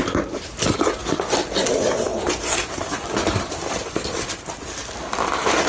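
A thin, soft cardboard box being torn open by hand: a quick run of sharp rips in the first couple of seconds, then softer rustling and crinkling of card and packing.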